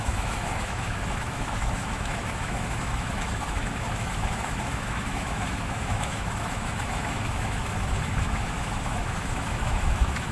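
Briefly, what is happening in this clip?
Steady outdoor background noise.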